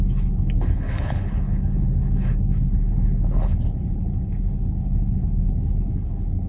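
Steady low engine drone, with a few faint rustles and taps from handling the phone.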